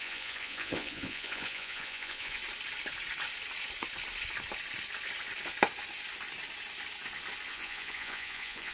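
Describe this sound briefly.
Whole mojarras (tilapia) frying in hot oil in a steel pot.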